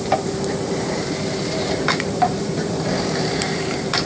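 A manual caulking gun clicking as its trigger is squeezed to push out a bead of sealant, a few light clicks, several in pairs, over a faint steady hum.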